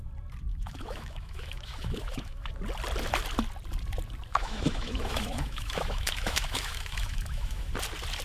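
Hooked redfish thrashing and splashing at the water's surface beside the boat, with irregular sharp splashes, as it is brought to the landing net. Wind rumbles on the microphone throughout.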